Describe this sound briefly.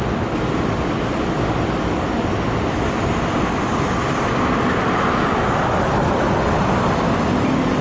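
Engines running with a steady low rumble.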